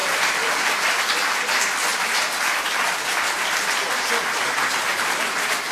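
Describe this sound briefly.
Audience applauding: steady, dense clapping that holds at an even level throughout.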